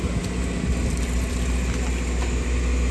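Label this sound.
boat engine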